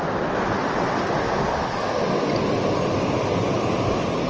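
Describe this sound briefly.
Steady rush of creek water pouring over a small waterfall and riffles.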